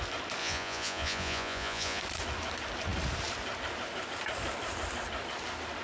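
Plastic bubble wrap crinkling and rustling as it is handled and pulled open, with scattered sharp crackles over low rumbling handling noise.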